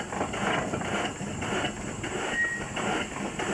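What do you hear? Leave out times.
1874 Lidgerwood single-drum, two-cylinder steam hoist running on steam, a rapid continuous run of exhaust beats with escaping steam.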